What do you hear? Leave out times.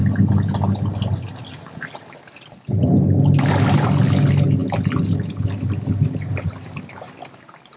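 LG 9 kg semi-automatic top-loader's wash tub agitating water and detergent to work up foam: the motor-driven pulsator hums and the water churns and sloshes.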